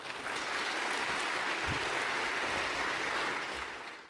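An audience applauding, building within the first half second and then holding steady, with a single low thump about two seconds in.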